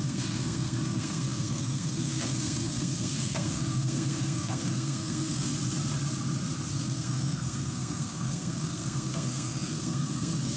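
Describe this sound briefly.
Burger patties sizzling and crackling on the grates of a Pit Boss pellet grill, with a steady low hum underneath.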